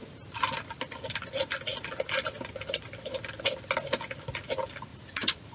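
A pencil being turned in a small plastic bullet-train-shaped manual pencil sharpener, the blade shaving the wood with faint, irregular scratchy clicks that stop about five and a half seconds in.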